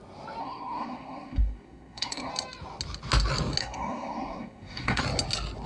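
Scattered light clicks and clinks of a knife and ceramic plates being handled on a kitchen counter, in a run about halfway and another cluster near the end.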